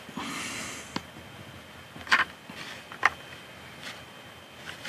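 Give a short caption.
Small Lego plastic pieces being handled and pressed onto a Lego model: scattered plastic clicks and taps at irregular intervals, with a couple of brief rustles.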